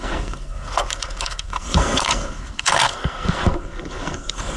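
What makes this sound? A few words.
shotgun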